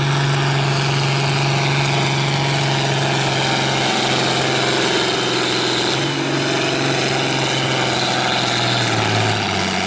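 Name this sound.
tractor engine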